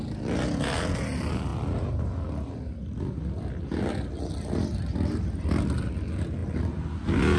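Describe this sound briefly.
Harley-Davidson motorcycle V-twin engines running and revving as a group rides.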